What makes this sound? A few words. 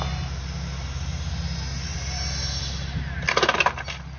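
RC airplane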